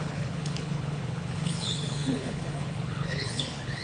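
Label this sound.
monkey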